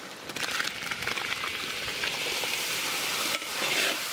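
Tomato and green chilli paste sizzling and crackling as it goes into hot oil and fried spices in a large kadai, stirred with a metal spatula. The sizzle builds up about half a second in and stays strong.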